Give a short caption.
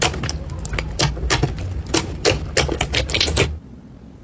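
Slime being squeezed and kneaded by hand, giving irregular sharp clicks and pops.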